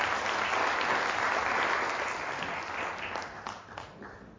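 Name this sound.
applause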